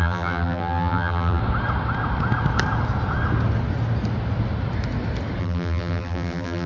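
A distant siren wailing up and down in quick rising-and-falling sweeps, about two a second, stopping about three and a half seconds in, over a steady low rumble.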